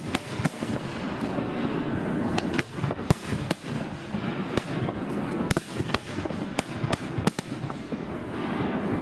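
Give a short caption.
Aerial fireworks display: a dense, irregular run of sharp shell bangs, many close together, over a steady rumble.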